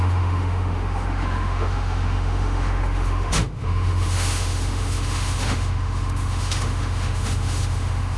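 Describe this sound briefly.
12-valve Cummins inline-six diesel engine running with a steady low drone.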